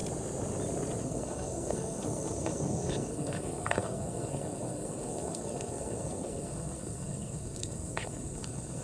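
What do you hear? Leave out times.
Steady high-pitched insect buzzing over a low steady rush.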